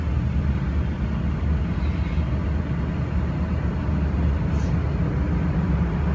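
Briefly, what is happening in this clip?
Steady low rumble of road traffic.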